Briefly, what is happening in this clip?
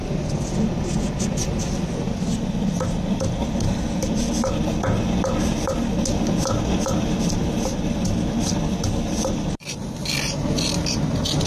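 Kitchen knife scraping and peeling the skin off a mooli (white radish), in runs of short, quick strokes.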